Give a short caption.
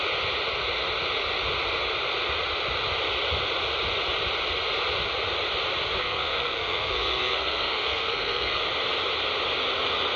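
Steady static hiss from a scanner's speaker, tuned to CB channel 35 (27.355 MHz AM) with no transmission on the channel.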